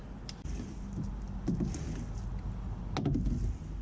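Clicks and knocks of a window cleaner's pole and its tool head being handled and lifted to the glass, over a low rumble.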